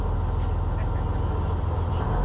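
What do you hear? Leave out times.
Party fishing boat's engines running steadily as it motors slowly through the channel, a low constant drone.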